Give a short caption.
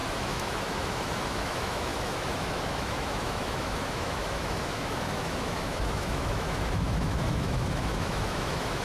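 Steady rain falling, an even hiss throughout.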